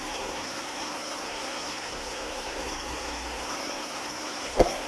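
Steady rain falling on a corrugated metal roof, an even hiss. About five seconds in comes one short sharp snip as scissors cut into plastic bubble wrap.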